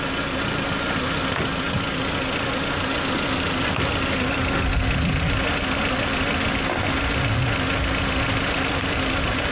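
2004 VW Beetle 1.8-litre turbo four-cylinder engine idling steadily, an idle the owner puts down to a vacuum leak at the brake booster line. A few sharp clicks and knocks are heard as the plastic engine cover is pulled off its mounts.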